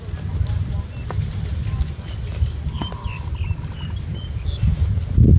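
Open-air ambience: wind rumbling on the microphone, with a few short, high bird chirps in the middle and two heavy low thumps near the end.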